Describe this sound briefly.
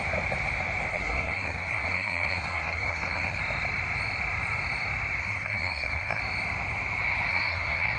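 Evening chorus of crickets.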